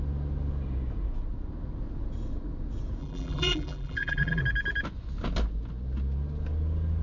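Car driving, heard from inside the cabin: a steady engine and road rumble. About three and a half seconds in comes a short horn-like toot, then a steady high beep lasting about a second. Near the end the engine note rises as the car speeds up.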